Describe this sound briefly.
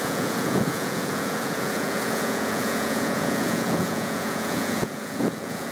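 Centurion Falcon Barefoot ski boat's engine running under way, with the rush of its churning wake and wind buffeting the microphone.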